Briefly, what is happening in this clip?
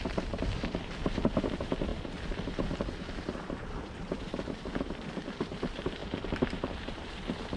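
Steady rushing noise of wind buffeting the microphone, with tyre noise, from a bicycle being ridden.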